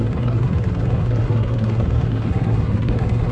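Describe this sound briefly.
Motorcycle riding at a steady speed: a constant low engine hum mixed with wind and road noise, with no change in pitch or level.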